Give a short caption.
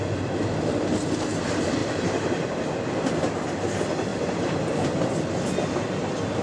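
Freight cars of an intermodal train rolling past close by, some loaded with truck trailers and some empty: a steady, loud rumble of steel wheels on rail, broken by frequent short clicks and clatter as the wheels pass over the rail joints.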